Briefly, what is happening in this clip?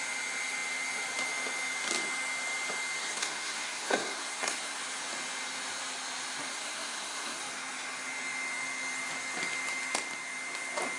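Heat gun blowing steadily, a continuous hiss with a constant high whine, used to soften vinyl wrap film. Scattered light clicks and a few heavier knocks come from the film and wing being handled.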